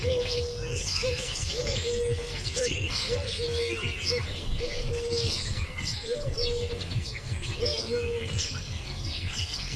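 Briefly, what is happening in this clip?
Garden birds chirping and singing, many short overlapping high calls and trills.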